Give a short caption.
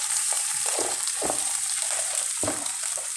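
Sliced beef and crushed garlic sizzling in hot oil in a pan, with a wooden spatula stirring and tapping against the pan.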